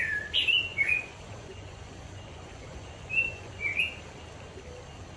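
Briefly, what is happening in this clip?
Red-billed leiothrix (Pekin robin) singing.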